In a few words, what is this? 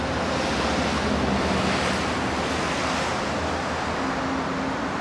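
traffic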